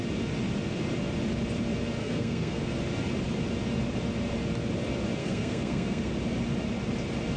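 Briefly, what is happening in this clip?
Cabin noise inside a CAF Class 331 electric multiple unit cruising at speed: a steady rumble of wheels on the rails and running gear.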